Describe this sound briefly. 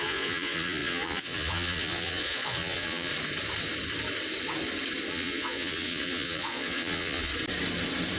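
Gas stove burner flame hissing steadily as a whole oil-coated eggplant chars directly on it, with a few faint pops from the skin.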